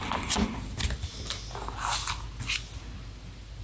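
A plastic pocket page in a trading-card binder being turned, crackling and snapping in a few sharp bursts. The loudest snap comes about half a second in, and the page has settled by the last second.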